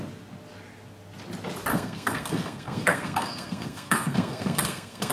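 Table tennis rally: the ball clicking sharply off the bats and the table, often in quick bat-and-bounce pairs, starting about two seconds in.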